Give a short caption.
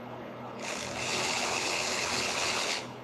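Cordless electric ratchet buzzing in three bursts as it runs down the bolts of a timing chain tensioner on an Ecotec engine.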